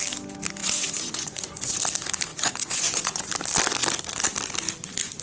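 Thin clear plastic wrapping crinkling and rustling as it is pulled off a tablet by hand, a dense run of crackles that dies down near the end.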